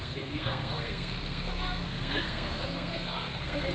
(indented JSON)
{
  "title": "本福村, Hsiao Liouciou Island - in front of the temple",
  "date": "2014-11-01 20:14:00",
  "description": "In the square in front of the temple, Fried chicken shop",
  "latitude": "22.35",
  "longitude": "120.38",
  "altitude": "12",
  "timezone": "Asia/Taipei"
}